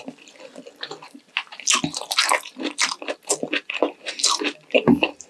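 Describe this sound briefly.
Close-miked mouth sounds of a person eating sweet and sour chicken with rice.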